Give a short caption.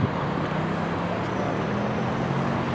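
Steady city traffic noise.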